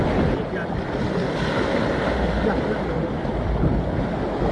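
Sea surf washing in steadily with wind gusting on the microphone.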